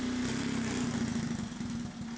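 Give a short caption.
Honda QA50 minibike's small single-cylinder four-stroke engine running steadily at idle, its speed shifting up and down a few times as the throttle is worked.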